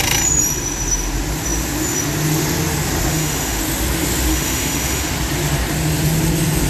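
Road noise heard from inside a moving car: a steady engine hum under the hiss of tyres on a wet road.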